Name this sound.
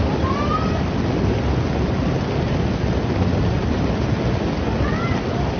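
floodwater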